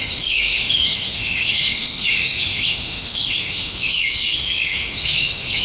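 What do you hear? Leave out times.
Forest chorus of many small birds chirping and insects trilling, a dense high-pitched twittering that runs on without a break.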